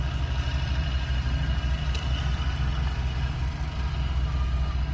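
Diesel engine of heavy road-paving machinery running steadily, a deep, low, even hum, with a faint click about two seconds in.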